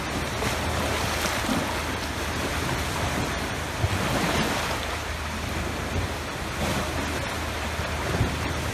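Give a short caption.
Small waves washing steadily against a rocky shore, with wind rumbling on the microphone.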